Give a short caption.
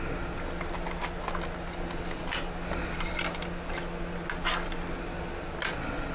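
Scattered clicks and taps of a plastic radio housing being handled and turned over during disassembly.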